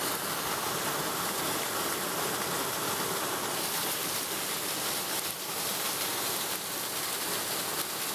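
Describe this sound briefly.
A large waterfall cascading down a limestone cliff in several steps: a steady, loud rush of falling water and spray.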